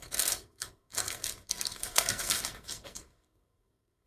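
Foil wrapper of a Panini Prizm Premier League hobby pack crinkling in a run of short rustling bursts as the pack is torn open and the cards slid out. It stops about three seconds in.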